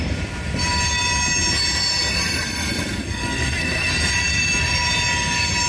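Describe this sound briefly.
Freight cars of a mixed freight train, mostly tank cars and covered hoppers, rolling past: a steady heavy rumble of steel wheels on the rails, with high-pitched wheel squeal.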